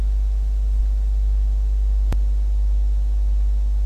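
Steady low electrical hum, with a single sharp click a little past halfway.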